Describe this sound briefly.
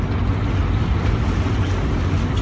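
A sportfishing boat's engine running with a steady low drone, with wind rushing over the microphone.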